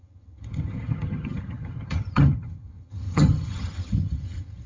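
Rustling and knocking around a wardrobe: a dull knock about two and a half seconds in, a sharp click about a second later, and a softer knock after it.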